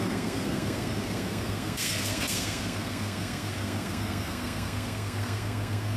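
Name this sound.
industrial machine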